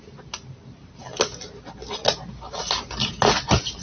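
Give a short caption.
Irregular clicks, scratches and crinkling rustles of things being handled at close range, in clusters separated by short pauses.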